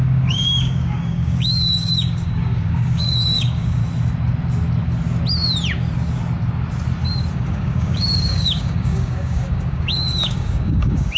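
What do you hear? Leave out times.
Handler's shepherd's whistle giving commands to a working sheepdog.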